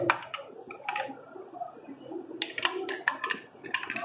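Spoon stirring sugar syrup into apple juice in a drinking glass, clicking against the glass in several quick runs.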